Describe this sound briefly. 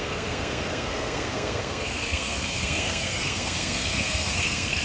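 Steady construction-site din: a broad machinery rumble with no single clear source.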